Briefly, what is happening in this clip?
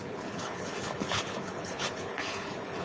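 Steel spoon stirring and pressing minced beef kebab mixture in a plastic bowl: quiet stirring with a few sharp clicks of the spoon against the bowl, over a steady hiss.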